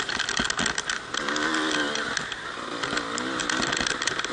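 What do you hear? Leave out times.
Two-stroke Honda CR250 dirt bike engine being ridden hard, its pitch rising and falling again and again as the throttle is opened and shut, with many short knocks and crackles over it.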